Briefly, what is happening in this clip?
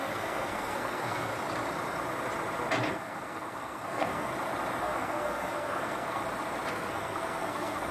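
Caterpillar 428E backhoe loader's diesel engine running steadily while the backhoe boom and bucket are worked.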